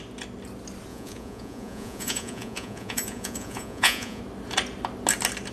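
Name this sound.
nuts and terminals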